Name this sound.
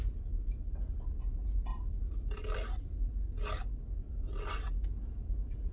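palette knife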